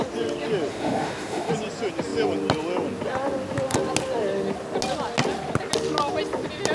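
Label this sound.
volleyball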